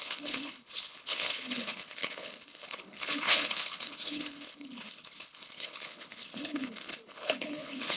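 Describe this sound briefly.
Foil wrappers of Bowman Draft trading-card packs being torn open and crumpled by hand, crinkling and crackling continually.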